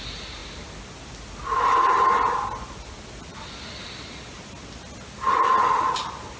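A man breathing audibly in time with a seated knee-to-chest exercise: two breaths blown out, each about a second long and some four seconds apart, with fainter breaths in between.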